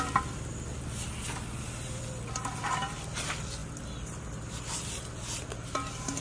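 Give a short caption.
Whole fish handled on a wire grill rack over a charcoal stove.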